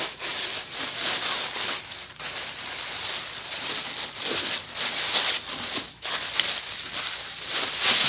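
White packing paper crinkling and rustling as it is pulled and crumpled out of a cardboard shipping box, with a few short breaks.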